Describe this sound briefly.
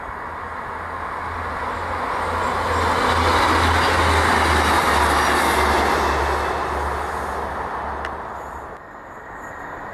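Class 158 diesel multiple unit passing on the line.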